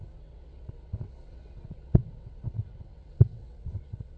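Steady electrical hum from the stage sound system, with an irregular run of dull thumps and knocks over it. The loudest thumps come about two seconds in and again about three and a half seconds in.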